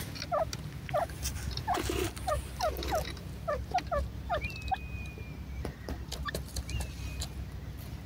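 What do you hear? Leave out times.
Grey francolin giving many soft, short squeaky notes at an irregular pace while it feeds. Light clicks of scratching and pecking in dry soil run between them.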